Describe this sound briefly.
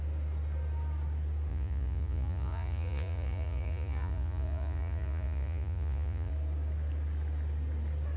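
Steady low drone of a train standing at the platform, its engine running without let-up.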